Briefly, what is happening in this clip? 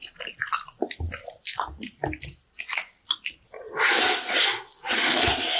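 Close-miked slurping of noodles.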